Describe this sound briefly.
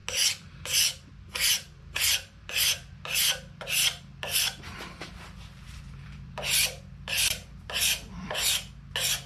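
Hand rasping of a wooden axe handle.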